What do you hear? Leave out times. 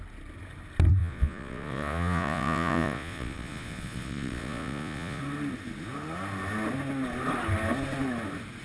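Kawasaki 750SX stand-up jet ski's two-stroke engine.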